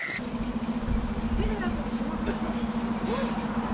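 City bus engine idling close by: a steady low hum over a deep rumble, starting about half a second in.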